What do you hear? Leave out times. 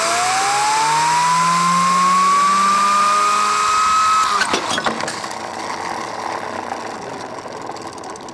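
Homemade plastic Tesla turbine driven by compressed air from a blow gun.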